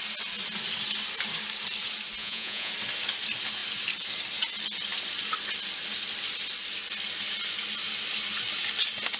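Kitchen faucet running steadily into a stainless steel sink, the stream splashing over a bunch of asparagus being rinsed under it.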